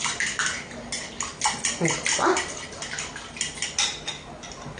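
Metal spoon stirring an oil and herb dressing in a ceramic bowl, with light clinks against the bowl, then a single louder knock near the end.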